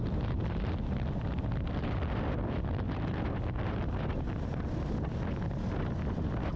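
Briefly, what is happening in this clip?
Strong, steady wind noise buffeting the microphone of a moving vehicle, with the vehicle's low running noise underneath.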